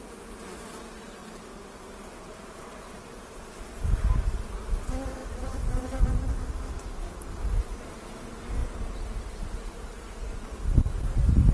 Pirovac, Makirina Hill, Kroatien - Bees on Ivy
Walking on Makirina hill. On a stone wall covered with blooming ivy a swarm of bees gathered. In the background some birds, crickets and a barking dog.